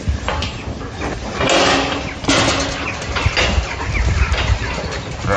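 Zwartbles sheep jostling at a galvanised metal field gate as it is opened. The gate clanks loudly about one and a half seconds in, with a lesser clank soon after and smaller knocks. Near the end one sheep gives a long bleat.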